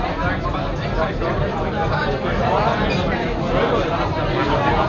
cologne, konrad adenauer ufer, rheintriaden, c/o pop publikum
fachsimpelndes multiplikatorenpublikum bei der eröffnung der c/o pop 2008
soundmap nrw:
social ambiences, topographic field recordings
August 2008